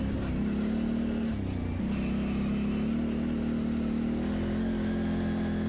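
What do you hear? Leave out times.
V-twin ATV engine under way at close range, revving up and easing off again and again as the throttle is worked on a muddy track.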